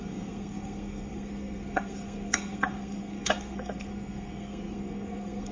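A metal spoon clicking and scraping as a thick, creamy filling is spooned out onto toast: about half a dozen light clicks bunched in the middle, over a steady low hum.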